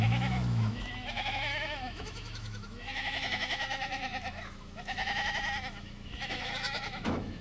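Goats bleating: about four high, quavering bleats one after another, each around a second long.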